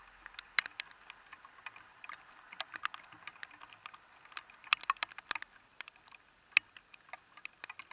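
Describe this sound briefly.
Rain striking a car's windshield and body, heard from inside the car as scattered sharp ticks of individual drops over a soft hiss.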